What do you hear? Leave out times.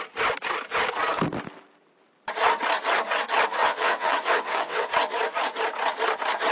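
Coarse-toothed hand saw cutting through a log with fast, even back-and-forth strokes.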